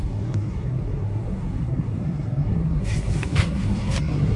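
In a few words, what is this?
car interior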